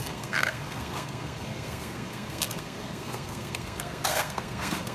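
Corrugated cardboard being folded by hand into a box: a few short scraping rustles as the flaps bend and slide against each other, over a steady low hum.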